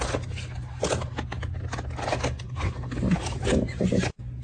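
Small stationery items and their plastic packaging being handled: a scatter of light clicks and rustles.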